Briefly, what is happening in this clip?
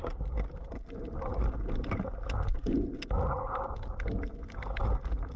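Underwater sound on a diving camera's microphone: water rushing and gurgling past the housing with a steady low rumble, broken by scattered clicks and knocks.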